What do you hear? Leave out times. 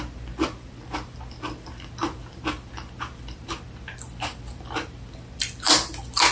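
Close-up chewing and biting of stuffed bell-pepper cups: a run of sharp, wet crunches and mouth clicks.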